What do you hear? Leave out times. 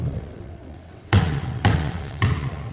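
Basketball bounced on a hardwood gym floor before a free throw, each bounce a sharp smack that rings in the gym.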